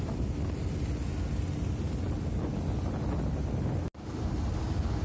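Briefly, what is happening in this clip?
Boat engine running at a steady drone, with wind buffeting the microphone.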